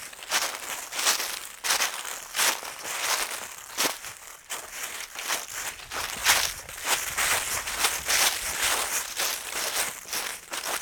Sound effects > Human sounds and actions
Footsteps through Leaves, Slow to Fast
Footsteps through leaves from a slow walk to a fast pace. Recorded with a ZOOM H6 and a Sennheiser MKE 600 Shotgun Microphone. Go Create!!!
crunchy, footsteps, leaves, nature, steps, walking, woods